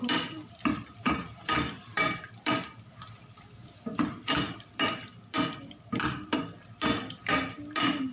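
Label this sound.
spatula stirring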